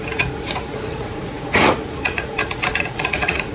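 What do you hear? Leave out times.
Flat wood chisel pushed by hand, paring small chips from a rifle stock's breech inlet: scattered small clicks and crackles as the edge cuts.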